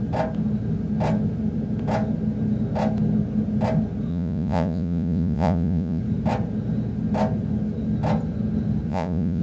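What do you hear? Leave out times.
Water dripping from a kitchen faucet spout into a stainless steel sink.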